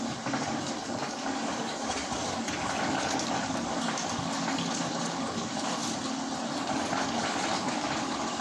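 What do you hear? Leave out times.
Steady rain falling, a constant even hiss of many drops with no let-up.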